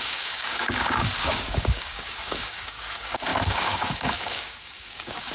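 Dry, dead garden vines rustling, crackling and snapping as they are pulled by hand from a wire trellis, in two bursts: about half a second in and again about three seconds in.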